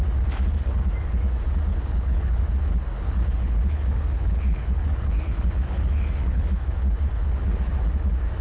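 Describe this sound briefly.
Wind buffeting the microphone by a river: a loud, steady low rumble.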